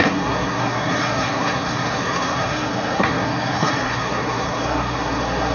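A steady low hum, with a light knock just after the start as a circuit board is set down on the bench, and two faint ticks a few seconds later.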